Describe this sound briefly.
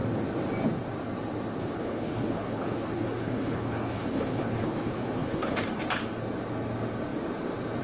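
Kintetsu 3220-series electric train standing at a platform with a steady low electrical hum.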